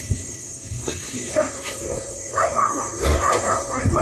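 A puppy giving a quick series of faint, short, high-pitched cries, starting about halfway through.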